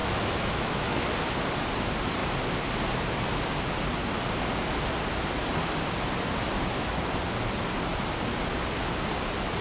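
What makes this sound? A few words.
river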